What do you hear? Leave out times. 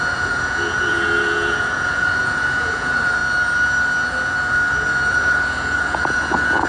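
Electric rotary polisher running with a steady high whine as its pad buffs a plastic headlight lens.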